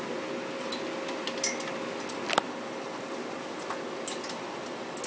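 Scattered small clicks and taps, with one sharper click about halfway through, as a rosy-faced lovebird scrambles about on the wire floor and plastic base of its cage. A faint steady hum sits underneath.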